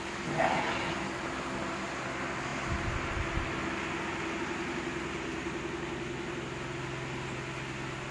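Steady low hum and hiss of a room, with a short faint rising sound about half a second in and a few soft low bumps about two and a half seconds in.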